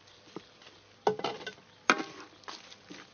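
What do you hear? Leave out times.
Wooden spatula scraping and knocking against a steel wok as vegetables are stir-fried, over a faint sizzle.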